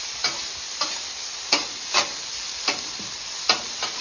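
Diced potatoes sizzling steadily on a hot steel flat-top griddle, giving off steam as their moisture cooks out. About six sharp clicks and scrapes from a metal spatula working near the potatoes cut through the sizzle.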